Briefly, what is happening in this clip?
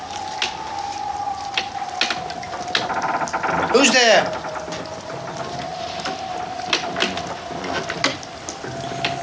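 Horror-film soundtrack.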